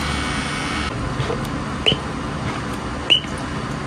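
A tattoo machine runs with a steady hum and stops about a second in. Then come two sharp squirts from a foam soap bottle onto the freshly coloured skin, about a second apart.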